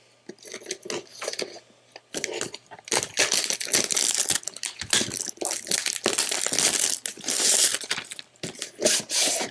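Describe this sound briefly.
Plastic shrink-wrap being torn and crumpled off a cardboard box. A few sharp snaps come first.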